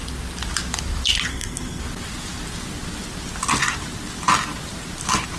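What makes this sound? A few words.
knife chopping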